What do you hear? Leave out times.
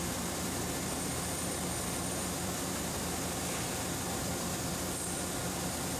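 Centerless guidewire grinder running in production: a steady mechanical hum and hiss, with a few short high whistles now and then.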